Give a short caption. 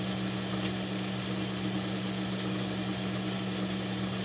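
Metal lathe running with a steady, even hum from its motor and drive, turning down a small workpiece as the carriage advances under power feed. It runs smooth and consistent, with no change in pitch.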